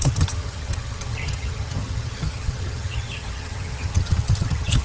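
Computer keyboard keys clicking as text is typed: a few scattered keystrokes, then a quicker run of clicks near the end, over a steady low hum.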